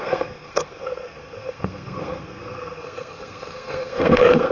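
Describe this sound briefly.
Underwater noise: a steady low hum under irregular knocks, clicks and gurgling bursts.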